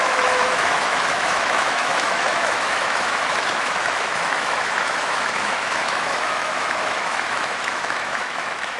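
Large audience applauding in a big hall. The clapping is loudest at first and slowly dies away toward the end.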